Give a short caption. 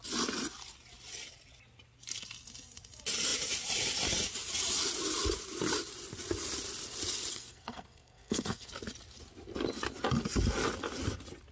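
Thin plastic trash-bag liner crinkling and rustling in irregular bursts as it is handled and pulled out of a small wastebasket.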